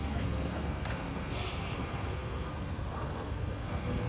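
Indistinct voices of people around, over a steady low rumble, with one sharp click about a second in.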